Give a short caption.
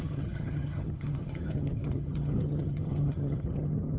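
Rally car on a gravel stage approaching and passing.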